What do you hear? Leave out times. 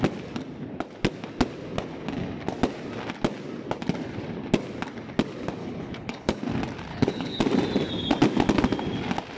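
Fireworks going off from many launch points at once: dense, irregular bangs and crackles of bursting aerial shells and rockets over a steady low din.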